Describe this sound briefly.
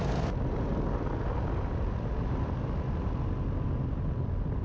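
Buckeye Dragonfly powered parachute trike in flight: its engine and propeller running steadily as a loud, dense rumble. The tone shifts abruptly a few times.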